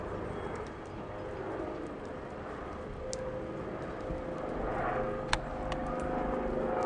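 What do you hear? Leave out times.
Airbus H145 rescue helicopter on approach.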